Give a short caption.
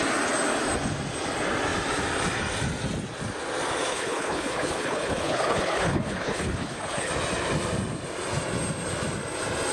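Pahl Taurus two-stage turbine of a large scale RC Mi-24 helicopter running in flight, a steady high turbine whine over the drone of its five-blade rotor.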